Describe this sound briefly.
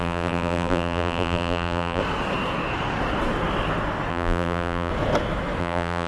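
Longboard wheels rolling over asphalt in a steady rumble, with a few sharp clacks, mixed with passing road traffic.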